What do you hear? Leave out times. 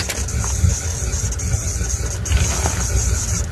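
Wood fire burning in a brick stove's firebox, with scattered sharp crackles over a steady hiss.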